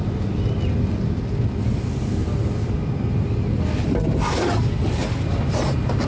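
Rubbing and scraping of a hand and arm reaching in among a car's engine parts, over a steady low rumble. The scrapes come as a cluster of short strokes from about four seconds in.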